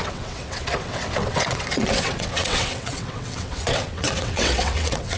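Handling noise from a gift box of ribbon-tied rolled question scrolls: a few scattered light taps and rustles as the scrolls are lifted and sorted, the sharpest about two seconds in.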